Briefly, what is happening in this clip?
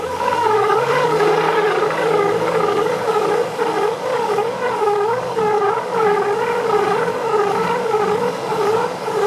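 Off-road 4x4 engine revved hard under load.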